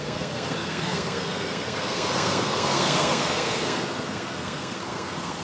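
Road traffic noise, swelling as a vehicle passes about two to four seconds in, then fading back to a steady hum.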